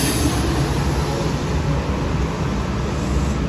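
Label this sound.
train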